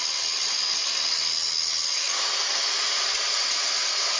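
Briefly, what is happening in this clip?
Angle grinder with a grinding wheel running continuously, grinding down the steel of an old metalworking file clamped in a vise. A steady, loud high whine with grinding hiss.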